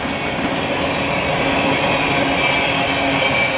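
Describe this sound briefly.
A freight train of steel open-top aggregate hopper cars rolling past close by: a steady wheel-on-rail rumble and clickety-clack, with high steady wheel squeal tones.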